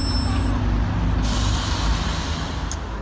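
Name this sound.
bus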